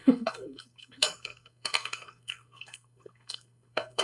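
Close-miked eating sounds: a few short, crisp clicks and crunches of metal chopsticks and food, spaced irregularly, the loudest near the end.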